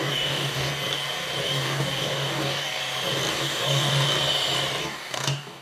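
Electric hand mixer running steadily at constant speed, its beaters working a thick butter, peanut butter and egg batter in a glass bowl, then switched off near the end.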